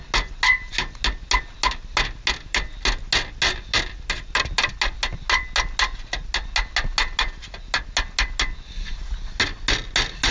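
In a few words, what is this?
hammer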